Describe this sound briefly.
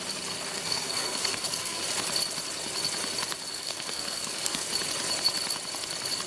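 Steady running noise of workshop machinery with a constant high-pitched whine.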